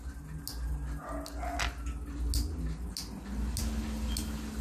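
Small plastic rocker switch clicking as it is rocked back and forth by hand, freshly reassembled: a run of sharp, light clicks about one every half second, starting about half a second in.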